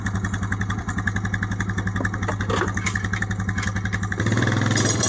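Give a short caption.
ATV engine idling steadily.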